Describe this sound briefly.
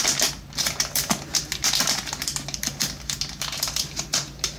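Foil wrapper of a Pokémon booster pack crinkling and tearing as it is pulled open by hand.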